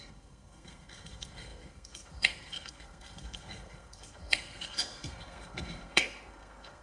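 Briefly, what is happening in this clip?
Forks and knives clinking against china plates during a meal.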